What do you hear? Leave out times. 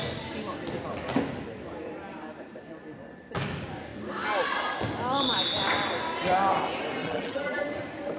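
Referee's whistle, a short steady shrill blast, signalling the serve.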